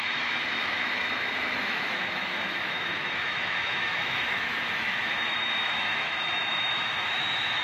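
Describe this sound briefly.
Airbus Beluga A300-600ST's turbofan jet engines running.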